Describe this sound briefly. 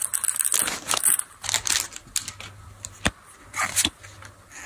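Foil wrapper of a Pokémon Fusion Strike booster pack being torn open.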